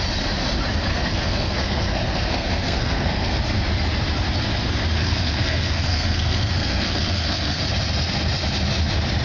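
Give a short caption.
Freight cars of a BNSF manifest train, mostly tank cars, rolling past: steel wheels on rail in a steady, loud rumble that does not let up.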